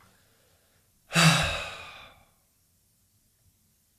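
A man lets out one heavy sigh about a second in, a breathy exhale that fades away over about a second.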